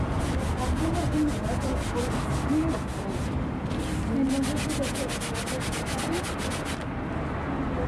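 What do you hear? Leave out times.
A cloth rubbed rapidly back and forth over a black leather shoe, buffing layers of wax polish to a shine: a continuous rough swishing of quick strokes.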